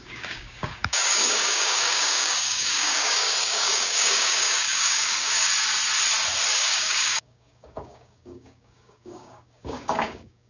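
Compressed-air spray gun hissing steadily for about six seconds as it sprays solvent-grade trim adhesive, starting and cutting off abruptly. A few faint handling sounds come before and after it.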